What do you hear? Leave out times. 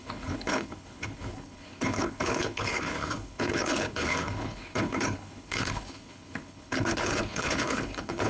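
Fine-bladed hand saw, like a jeweller's saw, cutting a small metal tube clamped in a vise, in quick uneven rasping strokes.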